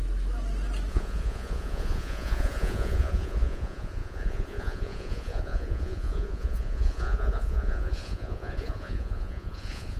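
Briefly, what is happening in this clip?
Busy street ambience.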